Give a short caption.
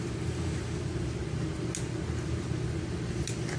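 Steady low rumble of room noise, with a few faint sharp clicks from plastic action-figure parts being handled and fitted together.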